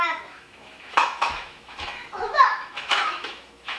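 Toddlers' voices: several short, high-pitched cries and bits of babble, with a couple of dull thumps about a second and a half and two seconds in.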